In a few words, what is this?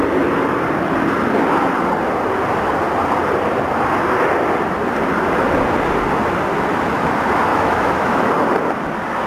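jet engine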